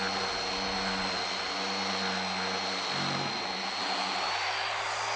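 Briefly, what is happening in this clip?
Electric random orbital sander starting suddenly and sanding cured epoxy fairing compound on a boat hull: a steady high whine over the hiss of the abrasive.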